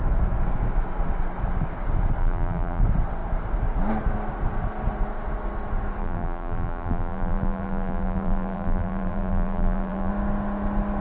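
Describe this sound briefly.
BMW M2 Competition's twin-turbo straight-six through a Remus race rear-section exhaust under way.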